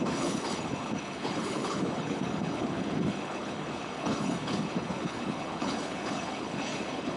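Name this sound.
train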